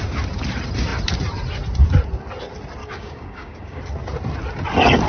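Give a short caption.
Dogs playing together on grass, with soft rustling and scuffling.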